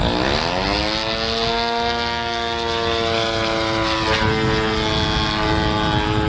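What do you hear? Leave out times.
Radio-controlled model airplane's engine and propeller in aerobatic flight.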